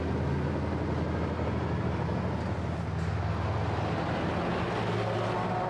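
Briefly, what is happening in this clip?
Scania R-series semi-truck pulling away from a junction and driving close past.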